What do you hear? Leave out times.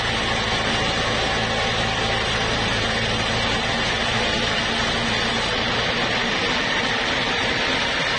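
Band sawmill running steadily, its blade sawing through a thick slab of Javanese red hardwood.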